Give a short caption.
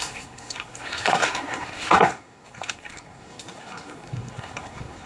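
Water splashing and sloshing in a plastic tub as capuchin monkeys move about in it, in irregular bursts.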